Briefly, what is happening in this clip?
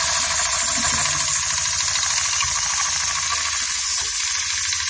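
HighTex ASM911 heavy-duty programmable pattern sewing machine running a sewing cycle through heavy webbing, rapid stitching under a steady hiss of air from its needle cooler.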